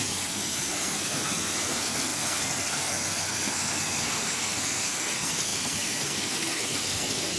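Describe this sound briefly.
Steady, loud rushing noise with no breaks, strongest in the high pitches.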